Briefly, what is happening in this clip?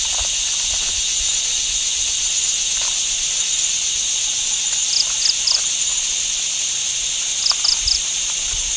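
Steady high insect chorus.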